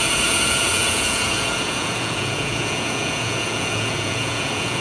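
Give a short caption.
CNC lathe drilling a deep hole: the spindle spinning the metal workpiece while a twist drill cuts into it under coolant, a steady machine hum with several steady tones and a high hiss.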